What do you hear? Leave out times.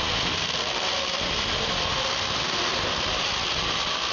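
MIG welding arc on 1.0 mm wire at 18.5 volts and wire speed 155, crackling steadily without a break while a vertical weld is run.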